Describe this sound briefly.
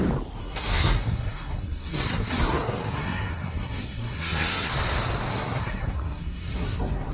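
Wind buffeting the action camera's microphone, with a snowboard's edges scraping and hissing over the snow in surges as it turns.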